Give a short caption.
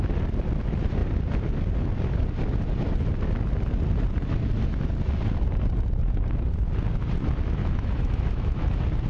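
Steady wind buffeting the microphone on a boat running at speed, with water rushing along the hulls and wakes.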